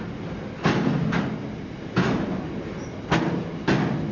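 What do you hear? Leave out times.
Freight train of steel-coil wagons rolling on the rails: a steady low rumble with irregular loud knocks and clacks from the wheels over rail joints.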